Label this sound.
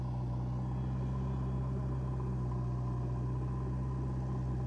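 backhoe loader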